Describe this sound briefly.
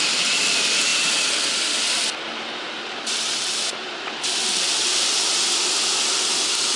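Graham Farish N gauge Class 66 model locomotive running with its coal train: the steady whir of its small electric motor and wheels on the track under a loud, even hiss.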